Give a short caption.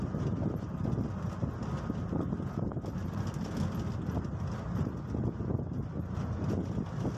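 TVS King Deluxe three-wheeler's engine running steadily under way, heard from inside the open cab along with road noise.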